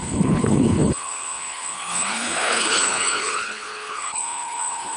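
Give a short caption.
Electric motor and propeller of a radio-controlled foam plane whining in flight, its pitch rising and falling several times with the throttle.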